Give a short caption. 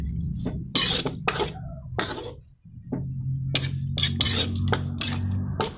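A spatula scraping and clinking against a metal wok in quick, irregular strokes as the food is stirred, over a steady low hum.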